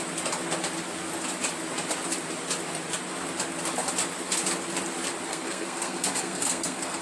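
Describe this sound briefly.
Solution boiling hard in a glass beaker on an electric hotplate: irregular crackling pops of bursting bubbles over a steady low hum.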